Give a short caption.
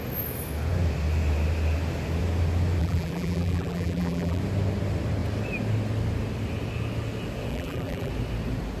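Road traffic: engines of passing vehicles running over a steady roadside hum, swelling and fading as each goes by.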